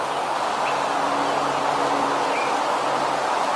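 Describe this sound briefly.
Steady outdoor background noise with small birds chirping faintly.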